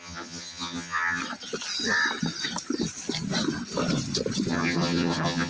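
Goats, mostly Salem Black, eating together at a feeding trough: a busy jumble of short, irregular crunching and knocking sounds as they chew and jostle, busiest near the end.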